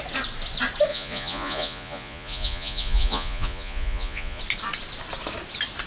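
A kitten meows briefly at the start, then rapid high-pitched bird chirps repeat over and over.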